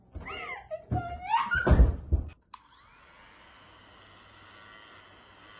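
Loud laughing voices, cut off sharply about two seconds in. Then electric hair clippers run with a steady buzz.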